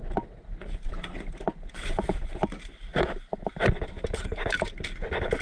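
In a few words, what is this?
kayak gear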